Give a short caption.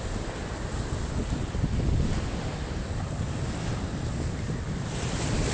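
Ocean surf washing in, with wind buffeting the microphone.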